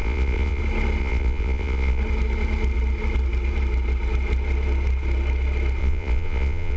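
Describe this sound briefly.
Motorcycle engine running steadily at highway cruising speed, heard from a camera mounted on the bike, under a heavy, steady low rumble of wind and road noise.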